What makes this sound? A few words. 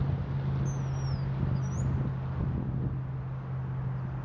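engine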